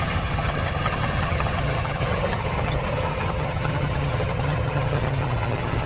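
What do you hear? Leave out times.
Diesel engine of heavy earthmoving machinery running steadily, its pitch shifting up and down a few times as the load and revs change.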